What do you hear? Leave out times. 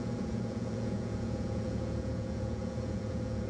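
Light aircraft's engine and propeller droning steadily at cruise, heard from inside the cabin, with an unchanging pitch and level.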